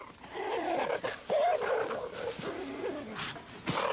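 Cheetahs scuffling, with short whining, yelping calls; the clearest call comes about one and a half seconds in, and the calls get louder again near the end.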